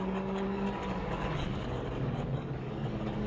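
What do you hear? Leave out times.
A car engine heard from inside the cabin while lapping a race circuit at speed, its revs climbing and dropping back several times through the gears, over steady road and wind noise.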